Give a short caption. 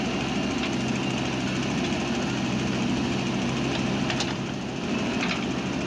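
JCB backhoe loader's diesel engine running steadily while the backhoe arm digs.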